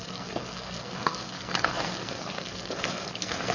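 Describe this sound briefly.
Chicken hearts and vegetables simmering in a soy-vinegar sauce in a metal pot, a steady bubbling hiss.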